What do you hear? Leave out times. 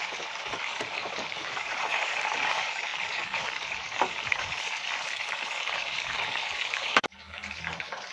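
Marinated chicken kebab pieces deep-frying in hot oil: a steady sizzle flecked with small crackles and pops.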